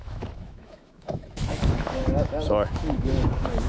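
Wind rumbling on the microphone, with a man's voice coming in about two seconds in.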